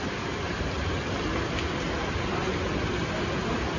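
Heavy rain falling steadily on foliage, roofs and the ground, an even hiss with a single sharp tap about two seconds in.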